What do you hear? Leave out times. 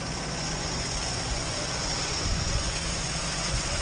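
Tractor engine running steadily at idle.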